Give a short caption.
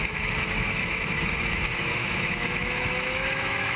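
A 2007 Honda CBR600RR's inline-four engine running at racing speed, heard onboard under heavy wind rush on the camera.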